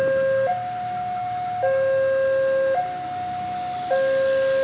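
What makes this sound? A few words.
level crossing alarm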